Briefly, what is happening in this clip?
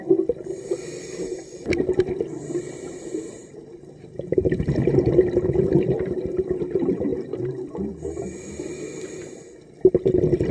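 Scuba diver breathing underwater through a regulator: a short hiss on each inhale.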